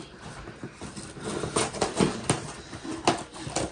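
Scissors cutting the tape and cardboard of a shipping box: a string of short, irregular snips and crackles that starts about one and a half seconds in.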